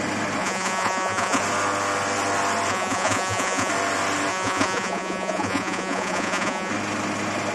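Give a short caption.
Electric-motor-driven palm-frond shredder spinning up.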